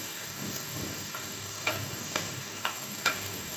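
Fried potato wedges being tipped and pushed off a ceramic plate into an aluminium pressure cooker of chicken curry cooking in its spices. A soft, steady sizzle runs under five sharp clinks of the plate and utensil, in the second half.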